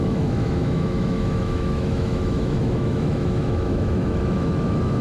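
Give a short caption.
Yamaha R15 V4's 155 cc single-cylinder engine running at high cruising speed, its note held steady, under heavy wind rush on the microphone.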